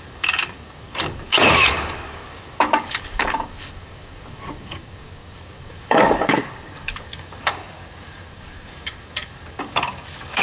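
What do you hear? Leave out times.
Cordless nail gun firing nails into wooden trim boards.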